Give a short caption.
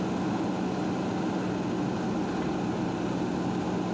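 Diesel engine of a JCB 3DX backhoe loader running steadily while its backhoe arm digs wet soil, with a few faint clicks.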